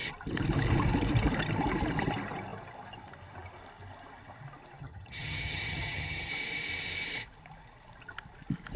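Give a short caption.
Scuba diver breathing through a regulator underwater.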